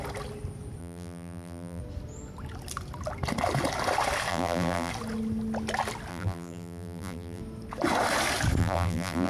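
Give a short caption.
Fish splashing at the surface of a pond close to the bank: a few small splashes.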